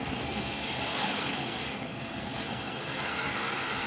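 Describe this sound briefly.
A vacuum cleaner switches on, its motor spinning up to a steady whine, and sucks up metal drilling shavings from around a freshly drilled hole in an engine crankcase.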